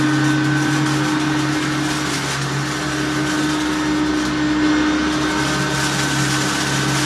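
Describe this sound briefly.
Hoover Turbomaster U4362 upright vacuum cleaner running on carpet: a steady motor hum with a continuous hiss of air.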